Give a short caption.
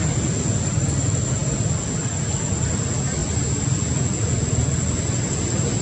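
Steady low outdoor background rumble with a thin, constant high whine above it; no distinct events.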